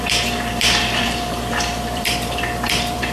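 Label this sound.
scissors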